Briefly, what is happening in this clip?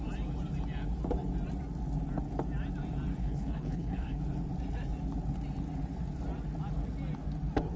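Steady rush of wind across the microphone of a bike-mounted action camera while riding a road bike at speed, mixed with tyre and road noise.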